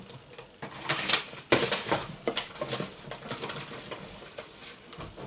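Papers and a plastic cutting mat being handled on a desk: rustling with irregular light clicks and knocks, the sharpest about one and a half seconds in.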